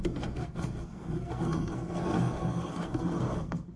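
Rethreader of an all-in-one skate tool being turned back off a skateboard truck axle: steady metal-on-metal scraping of the threads, with a few clicks near the start. The rethreader is chasing damaged axle threads that had made the nut hard to get on.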